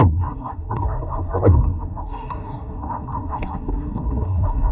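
A hooked mac tuna thrashing against the side of a fishing kayak: a fast, even fluttering of about eight beats a second, with two sharp knocks on the hull, one just after the start and one about one and a half seconds in.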